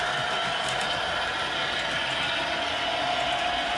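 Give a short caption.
HO scale model train running on sectional track: a steady whirr of the locomotive motors and gears.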